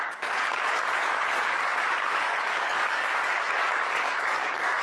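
Audience applauding in a large hall: dense, steady clapping that starts suddenly and begins to die away near the end.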